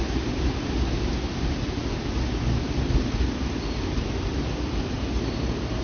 Soundscapes > Nature
Heavy rain in distance.